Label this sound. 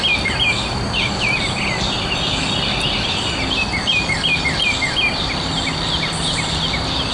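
songbird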